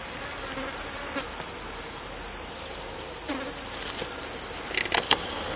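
Flying insects buzzing, with a wavering hum passing near the microphone over a steady high-pitched insect drone. A few short sharp sounds come about five seconds in.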